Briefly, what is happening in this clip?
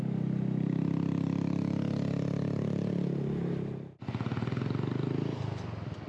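Honda Grom's single-cylinder four-stroke engine pulling uphill under load through aftermarket slip-on mufflers.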